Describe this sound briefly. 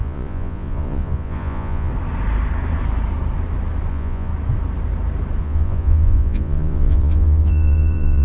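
Car being driven, heard from inside the cabin: a steady low engine and road rumble.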